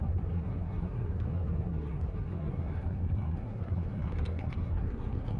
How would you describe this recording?
...a conveyor belt that brings material from the nearby coast to industrial sites all along the road to the Mureung Valley...